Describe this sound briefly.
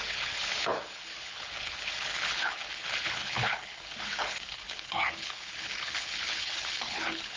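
Tuna filling sizzling in a frying pan while a metal spoon stirs it.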